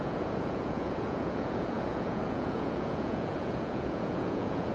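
Steady rushing of a fast-flowing hill stream.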